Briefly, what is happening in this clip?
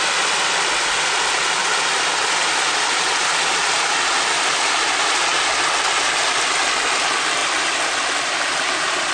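Steady rush of flowing water from a stream or waterfall.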